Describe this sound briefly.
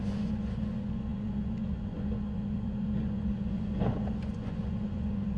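Rear-loading garbage truck's packer running through a compaction cycle.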